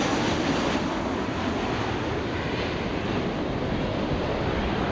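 Twin-engine jet airliner flying low overhead, its jet engines making a loud, steady roar.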